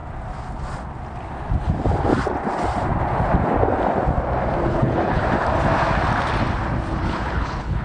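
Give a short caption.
Steady wind rumbling on the microphone.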